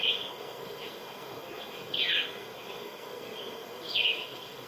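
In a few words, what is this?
animal call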